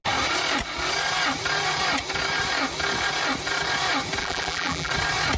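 Honda Accord Maestro's engine being cranked by the starter motor for about five seconds without catching, with a slow pulsing rhythm, starting and stopping abruptly with a click. This is a hard-starting car during carburettor adjustment.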